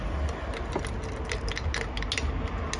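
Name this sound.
ice cubes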